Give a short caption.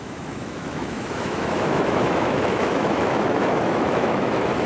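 Steady rushing wind on the microphone of a paraglider in flight.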